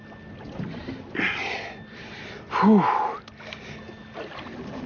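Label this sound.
breathing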